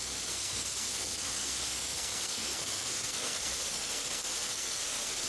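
Monsoon waterfall pouring down with great force: a loud, steady rush of falling water.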